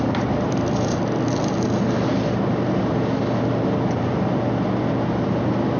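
Steady room hum, with a rustle from about one to nearly two and a half seconds in and a few light clicks as small screws and plastic mounting pieces are handled on a hard tabletop.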